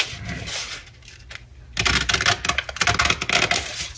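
Scissors snipping through a sheet of freezer paper faced with a paper napkin: a run of short, quick snips in the second half, after a near-silent pause.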